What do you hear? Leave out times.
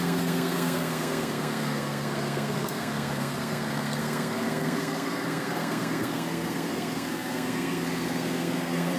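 A four-wheel-drive vehicle's engine running steadily as it drives.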